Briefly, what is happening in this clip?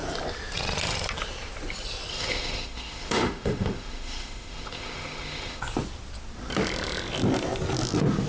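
A toddler rummaging in a wooden shelf of nappies and clothes: plastic nappy packaging and cloth rustling, with a few sharp knocks against the wood.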